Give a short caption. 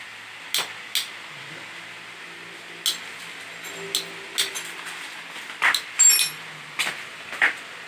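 Irregular sharp clicks and knocks from a treadmill's red safety key and console being handled.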